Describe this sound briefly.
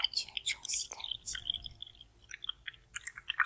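Water poured and sloshed between a glass tumbler and a cup.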